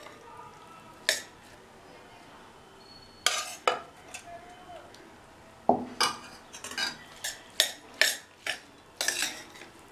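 A metal spoon scraping and knocking against the side of a pressure-cooker pot as cooked rice is stirred together with tamarind paste. The strokes are irregular, about a dozen, and come more often in the second half.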